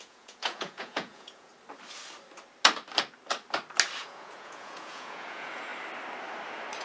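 A window being opened: a run of sharp clicks and knocks from the handle, latch and sash, loudest about two and a half to three and a half seconds in, followed by a steady outdoor hum coming through the open window.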